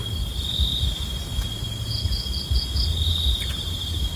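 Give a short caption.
Night insects calling: a steady high-pitched trill.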